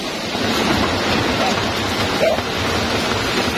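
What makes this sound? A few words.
boat hull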